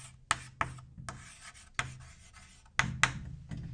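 Chalk writing on a blackboard: scratchy strokes broken by several sharp taps of the chalk against the board.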